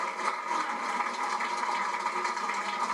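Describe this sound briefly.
Audience applauding steadily as a stage show ends, with a few faint voices in the crowd.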